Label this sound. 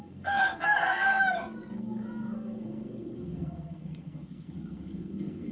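rooster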